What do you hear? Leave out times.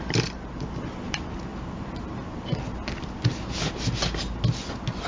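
Scissors and card handled on a craft tabletop: a couple of sharp knocks, and a series of short rasping rubs as the card is pressed flat by hand.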